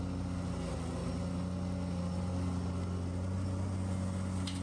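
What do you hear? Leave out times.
Caterpillar 385C hydraulic excavator working in rock: its diesel engine runs with a steady drone that rises and falls slightly with load, over crunching and scraping of rock and dirt in the bucket.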